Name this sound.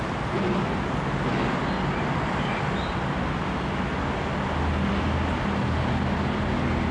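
mechanical hum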